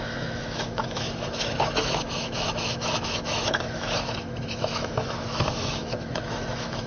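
Fingers rubbing and pressing a strip of patterned card around a card box, scoring the fold by hand: faint, repeated papery rubbing strokes.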